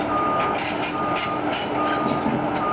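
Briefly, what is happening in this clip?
Liebherr R 944 C hydraulic excavator's diesel engine running under load.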